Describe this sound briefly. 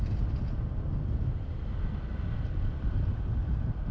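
Honda ADV150 scooter's single-cylinder engine running under way on a dirt track, with heavy wind rumble on the microphone.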